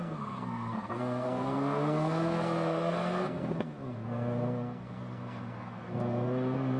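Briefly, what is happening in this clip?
A car's engine driven hard through an autocross course of cones, revving up and dropping back again and again as the driver accelerates, lifts and brakes. Tyres squeal in the tighter turns.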